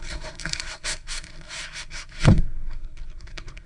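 Rigid plastic photo holders and box packaging scraping and rustling as a stack of 8x10 photos is slid out by hand, then one loud low thud a little past halfway, followed by a few light clicks.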